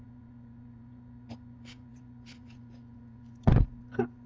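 Steady electrical hum from a webcam microphone, with a few faint short crinkles or clicks, then one loud sudden bump about three and a half seconds in and a smaller one just after.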